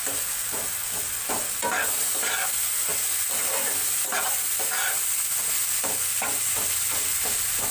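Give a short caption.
Onions, tomatoes and spices sizzling in oil in a non-stick kadai while a spatula stirs and scrapes them, the curry's masala base frying.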